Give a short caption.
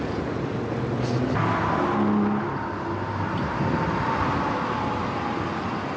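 Road traffic noise: cars passing on a city street, the sound swelling and fading as vehicles go by.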